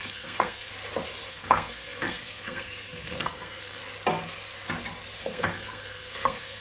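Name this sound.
frying meat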